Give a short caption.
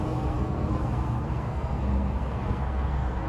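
Steady road traffic noise: cars driving along a busy road, a continuous low rumble of engines and tyres.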